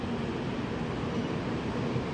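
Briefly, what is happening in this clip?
Rajdhani Express LHB passenger coaches running through a station at speed, coach after coach going by with a steady, unbroken rumble of wheels on the rails.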